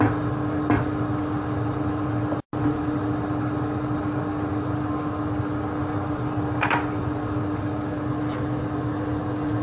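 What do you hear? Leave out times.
A steady kitchen appliance hum with one constant tone.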